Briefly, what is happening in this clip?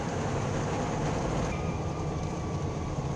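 A car's engine running steadily with road noise at low speed, heard from inside the cabin.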